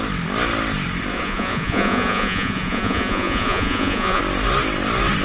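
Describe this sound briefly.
2006 Yamaha YZ250F's single-cylinder four-stroke engine, heard from on the bike, revving up and down continually as it is ridden along a dirt trail.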